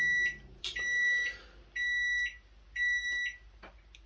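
Sharp microwave oven beeping to signal that its cooking cycle has ended: four short, high beeps about a second apart.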